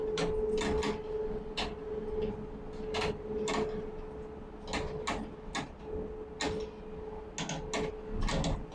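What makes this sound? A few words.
crane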